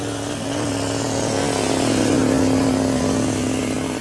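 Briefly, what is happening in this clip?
A motor vehicle engine passing by.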